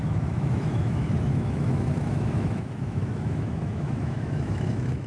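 Dense peak-hour traffic of mopeds and small motorbikes passing close by, a steady mass of small engines running. It eases slightly about halfway through.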